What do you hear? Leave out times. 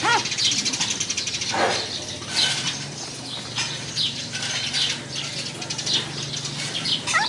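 Several young puppies whimpering and squeaking, with short, high cries that rise or fall in pitch, over and over.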